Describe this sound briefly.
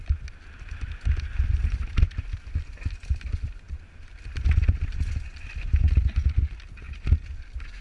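Canyon Strive enduro mountain bike descending a rough dirt singletrack at speed: a steady rush of tyre noise with frequent irregular knocks and rattles as the bike hits bumps, under heavy wind rumble on the camera's microphone.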